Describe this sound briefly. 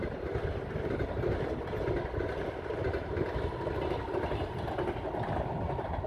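An EP2K electric locomotive and its passenger coaches passing.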